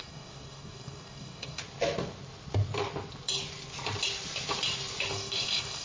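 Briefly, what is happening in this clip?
A spoon stirring and scraping masala around a hot metal uruli as the spice powders are sautéed in oil with onion and tomato.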